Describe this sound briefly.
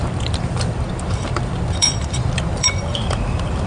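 Crisp bites and crunches of a crunchy snack being eaten: scattered sharp cracks, three louder than the rest, over a steady low hum.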